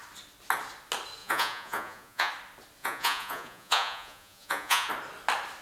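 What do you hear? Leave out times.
Table-tennis rally.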